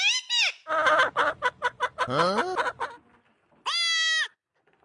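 White goat kid bleating once, a short steady bleat about three and a half seconds in. Before it comes a run of rapid chattering, clucking animal calls.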